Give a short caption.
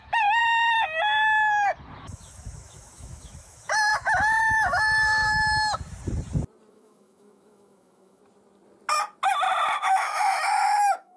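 Roosters crowing: five separate cock-a-doodle-doos from several different birds, each a few short syllables ending in a long held note. Faint steady background noise fills the gaps between some of the crows.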